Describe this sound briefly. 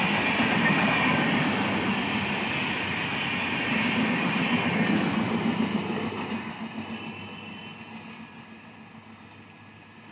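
Superfast express train passing at speed on the near track.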